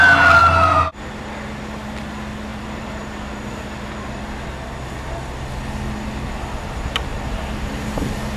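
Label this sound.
fire engine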